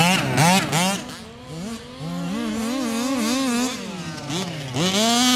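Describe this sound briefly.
The two-stroke petrol engine of a 1/5-scale RC buggy revs hard and eases off in quick rises and falls of pitch.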